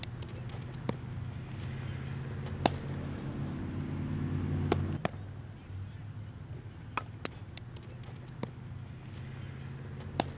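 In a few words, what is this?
softball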